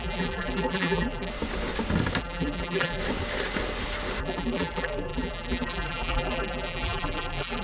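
Scattered light clicks and knocks of a screw being driven by hand up through the bottom panel into the middle divider of a board storage cubby, with a short rubbing of hand on board near the end.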